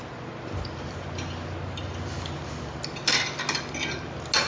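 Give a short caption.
Metal forks clinking and scraping on plates while eating.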